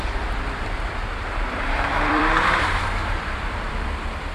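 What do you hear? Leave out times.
Steady low rumble and hiss.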